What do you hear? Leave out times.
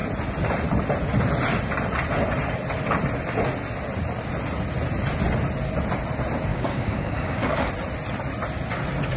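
Loud, steady rushing of storm wind and surging floodwater buffeting the microphone, with a few scattered knocks and crunches.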